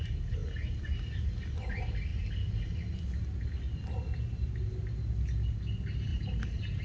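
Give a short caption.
Birds chirping and squeaking in short scattered calls over a low steady rumble.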